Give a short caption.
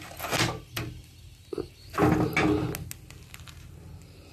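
Roasted corn on the cob being bitten and chewed.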